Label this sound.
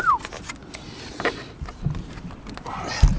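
cordless drill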